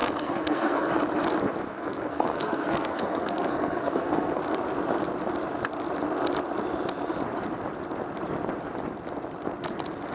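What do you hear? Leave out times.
Bicycle rolling on asphalt, heard through a bike-mounted camera: a steady tyre and road rumble, with a few sharp knocks as bumps jar the mount.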